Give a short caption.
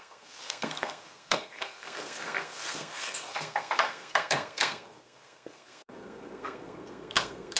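Metal items being handled, clinking and clattering in a series of sharp knocks.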